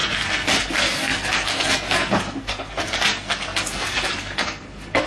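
Gift wrapping paper and plastic packaging rustling and crinkling in the hands, with irregular sharp crackles, as a present is unwrapped and a letter taken out.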